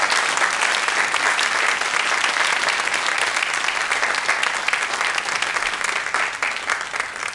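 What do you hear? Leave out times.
Audience applauding.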